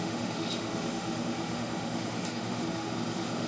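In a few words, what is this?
engine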